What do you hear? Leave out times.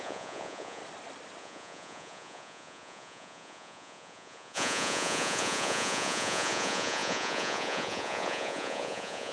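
Rushing water of a mountain stream and waterfall, a steady rush.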